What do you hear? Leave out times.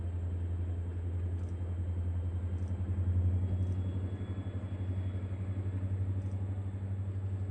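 EMD diesel locomotive of a passenger excursion train running, a steady low engine rumble.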